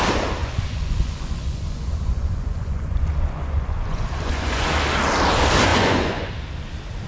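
Small, gentle waves washing up onto a sandy beach: a short hiss of water over the sand just after the start, then a longer wash that swells about four and a half seconds in and fades away, over a steady low rumble.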